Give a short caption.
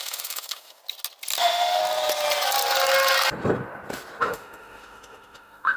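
Hand-tool work on an ATV front suspension and wheel hub: metal scraping and squeaks.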